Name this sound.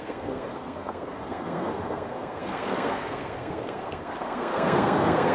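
waves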